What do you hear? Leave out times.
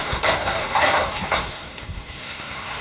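White wine poured into a hot pan of garlic in olive oil.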